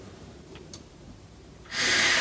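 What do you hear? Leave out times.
Two loud hissing nasal inhalations drawn through a pair of vape mouthpieces held to the nostrils.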